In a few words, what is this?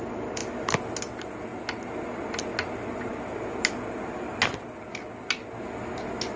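socket wrench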